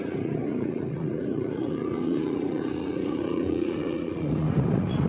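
Motorcycle engine running steadily while riding, with wind rush on the microphone.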